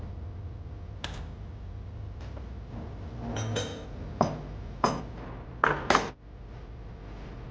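Glassware clinking: a scattering of sharp glass knocks with brief ringing, one about a second in and most between about three and a half and six seconds in, the last two loudest and close together.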